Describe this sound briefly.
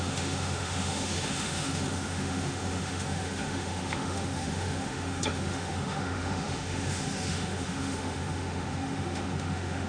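Hot frying pan sizzling steadily as fried eggs, salmon and cabbage are slid out of it with a spatula, over a steady low hum.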